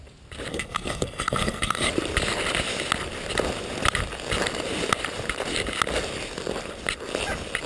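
Footsteps crunching through snow, with rustling and a sharp knock roughly once a second. They start suddenly about half a second in.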